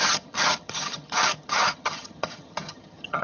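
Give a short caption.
Table knife spreading butter on a slice of crisp toast.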